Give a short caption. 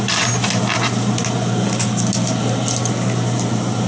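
Small metal fly-tying tools being handled: a series of light metallic clicks and clinks.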